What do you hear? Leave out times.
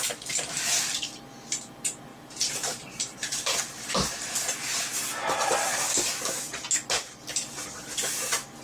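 A box cutter slicing through packing tape and cardboard on a shipping box, with scratchy rasps as the blade drags along the seams and the cardboard flaps scrape open.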